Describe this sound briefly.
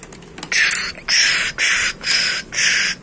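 A child voicing mouth-made fight noises for a toy battle.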